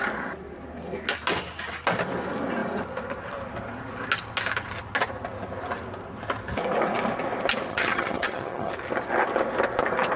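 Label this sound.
skateboard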